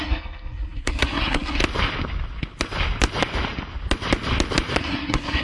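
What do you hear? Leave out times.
A 100-shot air-bomb-style firework cake firing.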